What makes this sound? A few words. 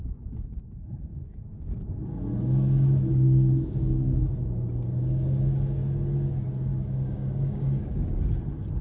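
car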